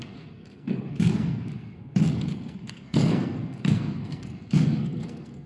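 Drill rifles struck in unison by an armed drill team during a rifle routine: seven sharp knocks at uneven spacing, each echoing off the walls of a large gymnasium.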